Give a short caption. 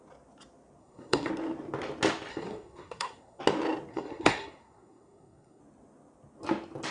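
Chrome metal rings and arms of an orbital kinetic desk sculpture clinking and knocking against each other and the tabletop as they are handled and set down. The clatter comes in several separate clusters with quiet pauses between them.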